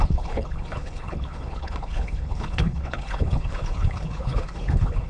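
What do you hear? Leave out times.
Water splashing and lapping against the hull of a small boat under way, with wind rumbling on the microphone.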